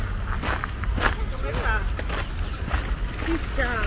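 Footsteps crunching on a gravel path, about two steps a second, with a short stretch of voice in the middle and again at the end.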